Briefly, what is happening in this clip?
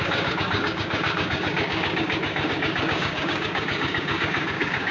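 Red stationary diesel engine driving the winch of a concrete bucket hoist, running steadily with a fast even knock.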